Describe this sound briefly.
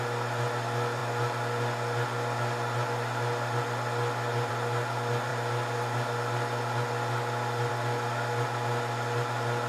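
Scotle IR360 BGA rework station running a reflow profile in its preheat stage: the hot-air blower and cooling fans give a steady whir over a low hum.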